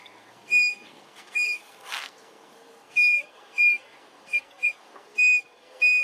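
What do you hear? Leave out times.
A small toy whistle blown by a child in many short, sharp toots at one high pitch, in quick uneven runs.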